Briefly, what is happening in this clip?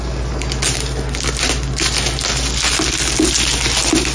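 Rustling and light clicks of packaging and a book being handled.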